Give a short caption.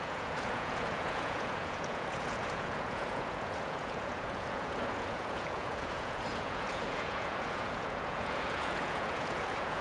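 Steady rushing, hissing water noise with no clear rhythm or engine tone.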